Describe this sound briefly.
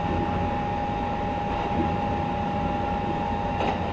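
Kintetsu 23000 series Ise-Shima Liner limited-express train running at steady speed: an even rumble of wheels on rail under a constant hum, with a few sharp clacks as the wheels pass rail joints or points.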